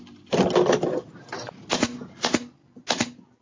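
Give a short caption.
DCA pneumatic brad nailer driving nails into a pine chair frame.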